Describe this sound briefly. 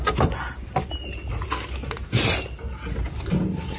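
Caged quail: scattered knocks and rustles against the cage.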